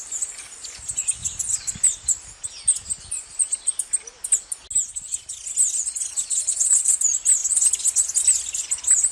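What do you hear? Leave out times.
Red-necked tanager singing: a long, unbroken run of rapid, very high, thin notes, with scattered fainter chirps beneath.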